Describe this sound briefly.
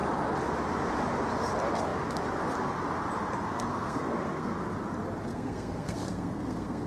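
Steady city road-traffic noise, an even rumble and hiss of passing cars without a distinct single vehicle standing out.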